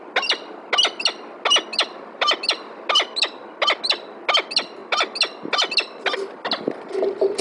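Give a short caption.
Peregrine falcons calling.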